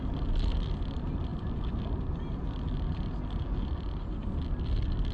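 Steady in-car drone of a car driving on a wet road, as picked up by a dashcam microphone: engine and tyre noise with a hiss of water off the tyres.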